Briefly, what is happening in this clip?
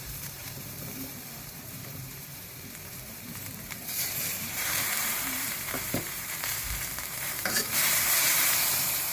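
Bean sprouts, quail eggs and chilies sizzling in a stainless steel wok while a slotted metal spatula stirs and scrapes them, with short clinks of metal on metal.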